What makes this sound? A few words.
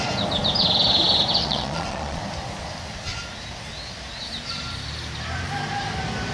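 rooster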